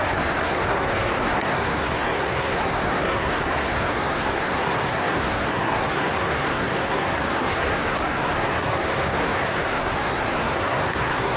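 Steady rush of flowing water, even and unbroken, with a few faint ticks here and there.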